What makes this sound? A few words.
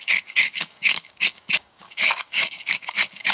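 scraping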